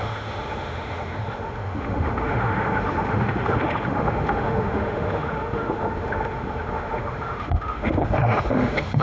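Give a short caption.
Underwater ambience on a scuba dive: a steady hiss and crackle of the water.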